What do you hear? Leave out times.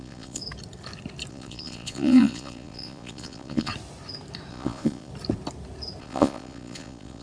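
A person chewing a mouthful of scrambled egg close to the microphone.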